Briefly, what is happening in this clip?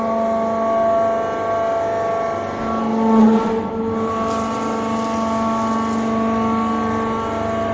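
Hydraulic power unit of a Demak metal scrap baling press running: its electric motor and pump give a steady hum of several held tones.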